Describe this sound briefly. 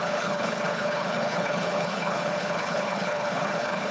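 Milling machine end mill facing the top of a metal block.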